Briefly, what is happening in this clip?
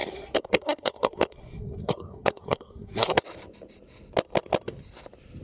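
Paintball markers firing.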